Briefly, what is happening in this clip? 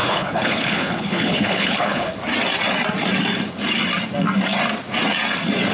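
Long-handled metal ladle stirring mutton gravy in a large aluminium cooking pot, scraping the pot in repeated strokes.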